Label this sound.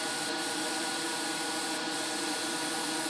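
airbrush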